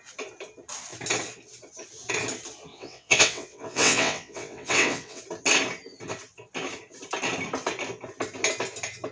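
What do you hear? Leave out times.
Irregular rubbing and clicking as a rubber grip, wetted with soapy water, is forced onto the steel handle of a geared engine stand.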